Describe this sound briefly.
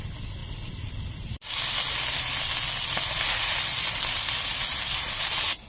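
Steady hiss of food cooking on a camp stove, heard in separate clips.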